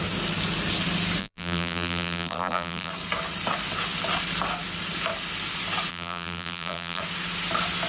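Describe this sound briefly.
Sliced onions sizzling steadily as they fry in hot oil in a nonstick frying pan, being sautéed towards caramelized.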